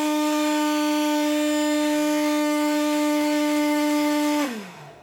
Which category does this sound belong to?
Sound effects > Other mechanisms, engines, machines